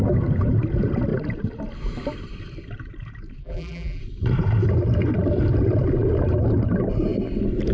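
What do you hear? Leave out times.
A scuba diver breathing through a regulator, heard underwater.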